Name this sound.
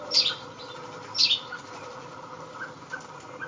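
crow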